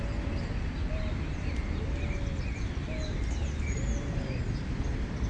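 Several birds calling at once: short arched calls repeating every half second or so, mixed with higher chirps and twitters, over a steady low rumble.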